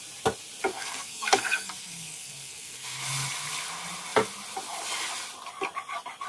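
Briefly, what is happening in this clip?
Spices frying in oil in an aluminium saucepan, sizzling while a spoon scrapes and stirs them.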